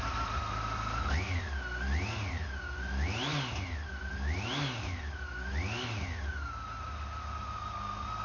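2003 Yamaha FJR1300's 1300cc inline-four engine idling, then blipped on the throttle five times, each rev rising and falling back, before settling to a steady idle. It sounds nice and solid, sweet as a nut: a healthy engine.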